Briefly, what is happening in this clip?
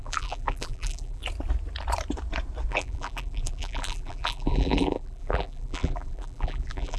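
Biting and chewing of a soft, sticky, stretchy cake coated in syrup and crumbs: a steady run of wet mouth clicks and smacks.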